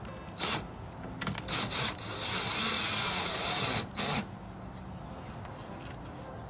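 Cordless drill turning a slot bar's threaded rod to tighten a glue pull on an aluminum body panel: a few short trigger bursts, then a run of about two seconds, then one more short burst.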